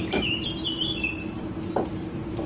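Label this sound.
dough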